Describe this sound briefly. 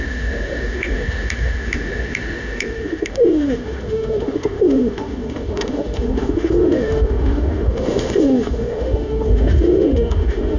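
Domestic pigeons cooing, one low coo after another.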